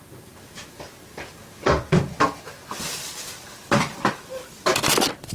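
Handling noise: a run of sharp knocks and clatter with a brief rustle, starting about one and a half seconds in, as the recording phone is picked up and moved.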